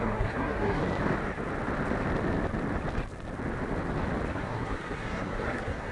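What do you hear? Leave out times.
Wind rushing and buffeting over the microphone of a camera riding on a light thermal glider in flight.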